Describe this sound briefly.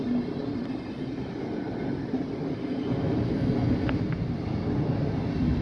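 Deutsche Bahn Intercity passenger coaches rolling past: a steady rush of wheels on the rails.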